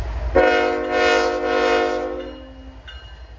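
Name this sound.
train horn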